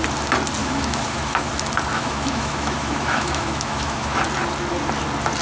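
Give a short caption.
Mashed beans frying in pork lard with onion in a skillet, sizzling steadily while a spatula stirs them.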